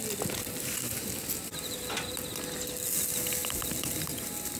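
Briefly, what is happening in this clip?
Hand-twisted salt and pepper grinders grinding over a steak.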